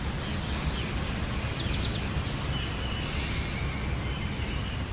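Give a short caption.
Steady outdoor background noise with a low rumble, and a few short bird chirps over it.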